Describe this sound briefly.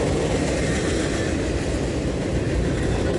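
Freight cars of a Norfolk Southern mixed freight train rolling past: the steady, continuous noise of steel wheels running on the rails.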